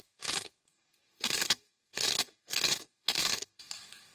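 Airsoft gun firing five short full-auto bursts, each about a third of a second of rapid-fire clicking, separated by brief gaps.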